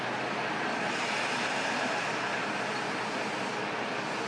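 Steady interior noise of a KiHa 125 diesel railcar, heard from the seat directly above its diesel engine with a window slightly open.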